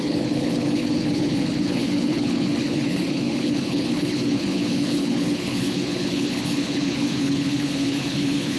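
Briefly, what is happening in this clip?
Pressure washer running steadily while its high-pressure jet sprays water onto a carpet: an even motor hum under the hiss of the spray.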